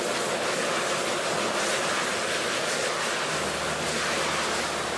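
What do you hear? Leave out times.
Steady roar of a gas wok burner under a carbon-steel wok, with the sizzle of chicken and vegetables being stir-fried and tossed in hot oil.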